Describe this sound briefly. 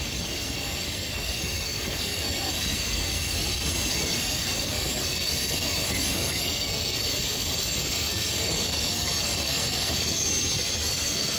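Freight cars rolling past close by.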